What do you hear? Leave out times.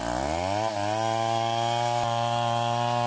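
Engine-driven wood saw cutting timber.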